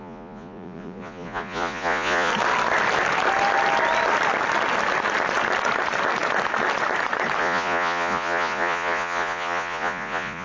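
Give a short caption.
Crowd applauding, with a few shouts.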